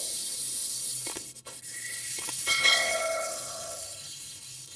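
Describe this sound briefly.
Air hissing out of a motorcycle tyre as it is let down, fading slowly as the pressure drops.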